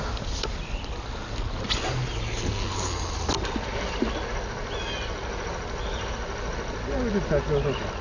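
Fishing gear being handled in a small aluminum boat: a few sharp clicks and knocks, three in all with the loudest about halfway through, over a steady low rumble.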